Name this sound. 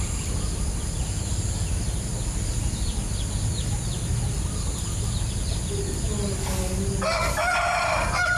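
rooster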